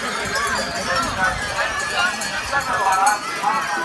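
A large flock of sheep, many bleating over one another, with the scuffle of hooves on the ground and a crowd's voices mixed in.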